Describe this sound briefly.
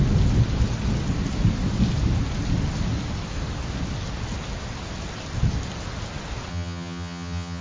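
Steady rain with rolling thunder.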